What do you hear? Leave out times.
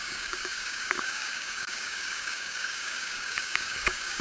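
Rushing mountain stream water, a steady noise.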